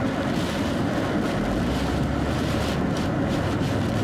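Heavy hurricane rain and wind on a car as it drives along a wet road, heard from inside the cabin: a loud, steady rushing with tyre spray and road rumble.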